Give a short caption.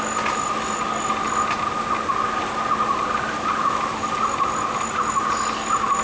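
Steady insect chorus in forest.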